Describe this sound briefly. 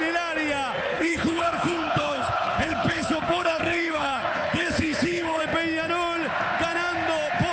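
A man speaking continuously in fast, raised-voice radio football commentary in Spanish.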